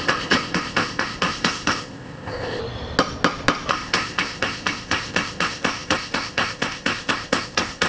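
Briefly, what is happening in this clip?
Ball peen hammer rapidly striking a steel rivet on an AK-pattern bolt carrier resting on a steel vise anvil, peening the rivet head over to fix the gas piston to the carrier.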